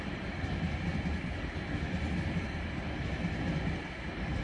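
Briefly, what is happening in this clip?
TasRail TR-class diesel locomotive passing under load up a grade.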